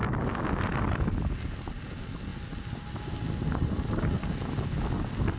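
Wind buffeting a microphone travelling at riding speed with a Gotway MSuper X electric unicycle, a heavy, rough low noise that eases a little in the middle.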